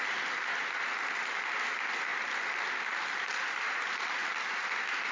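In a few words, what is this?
audience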